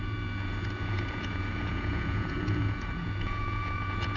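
CNC mill's spindle driving a quarter-inch drill into 4140 alloy steel at 6876 RPM under flood coolant: a steady machine whine over the hiss of coolant spray, with a low hum and scattered light ticks. The main whine steps slightly lower in pitch about three and a half seconds in.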